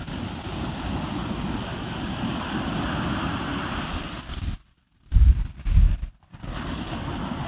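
Steady noise of strong wind and surf on an open beach. It cuts out sharply twice in the middle, and low wind buffets hit the microphone about five and a half seconds in.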